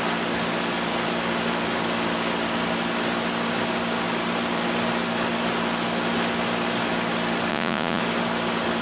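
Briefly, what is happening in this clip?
Light aircraft's engine and propeller droning steadily, heard from on board.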